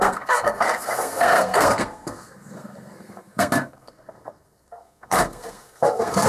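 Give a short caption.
Screws being undone with a screwdriver and the metal case of a Keithley 199 multimeter scraping and sliding off its chassis, with several sharp knocks.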